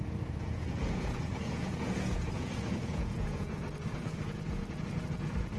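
Yamaha Mio M3 125 scooter's 125 cc single-cylinder engine and drive running with a loud, dense mechanical noise, the noise complaint that the mechanic traces to water in the final-drive (gearbox) oil. It cuts off abruptly near the end.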